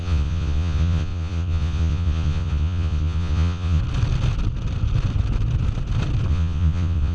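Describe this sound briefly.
Cruiser motorcycle running steadily at highway speed, its engine drone mixed with heavy wind buffeting on the microphone.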